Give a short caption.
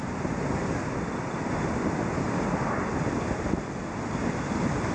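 Steady rushing wind over the microphone mixed with the tyre and road noise of a car driving along at speed.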